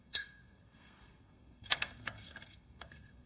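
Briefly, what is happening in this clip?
Stemmed dessert glasses chinking against each other and the counter as they are handled: five short ringing clinks, the last two loudest.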